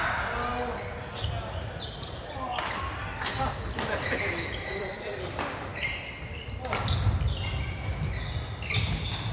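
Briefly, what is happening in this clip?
Badminton rallies: rackets striking a shuttlecock with sharp cracks at irregular intervals, along with players' footfalls thudding on a wooden court, in a large echoing hall with background chatter.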